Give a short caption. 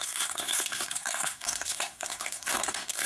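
Crinkling and tearing of a hockey card pack's wrapper being peeled open by hand: a dense, continuous run of crackles.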